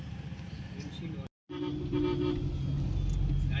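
Road traffic heard from inside a moving car: a steady low rumble of engine and road, then, from about halfway, a vehicle horn sounding in short repeated beeps.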